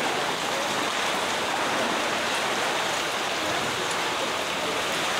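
A steady rush of moving water washing and lapping over the rocks at the edge of a seal pool, with a few faint splashes.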